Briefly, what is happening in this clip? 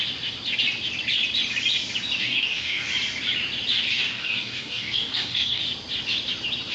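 Small birds chirping and calling continuously in a dense chorus.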